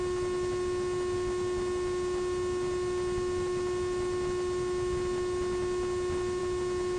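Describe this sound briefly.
Steady electrical buzz at one unchanging pitch and level, over a constant hiss.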